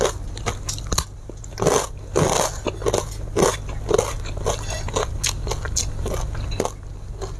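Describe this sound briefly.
Close-miked eating: a person chewing and biting crunchy food, with many irregular crunches and wet mouth clicks, over a steady low hum.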